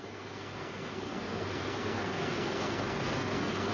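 Steady hiss of background room noise with a faint low hum, growing gradually louder.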